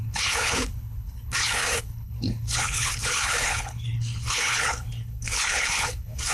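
Cow's milk squirting by hand into a plastic bucket: a regular series of short hissing spurts, about one a second.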